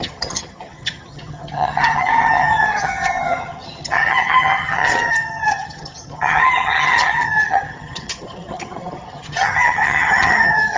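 Rooster crowing four times, each crow about a second and a half long and falling slightly in pitch at its end, a couple of seconds apart.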